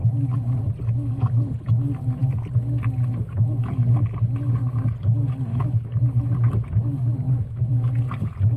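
Top-load washing machine agitating a load of wet towels: a steady low motor hum that surges and dips about once a second with each agitation stroke, with swishing and sloshing of the towels and water.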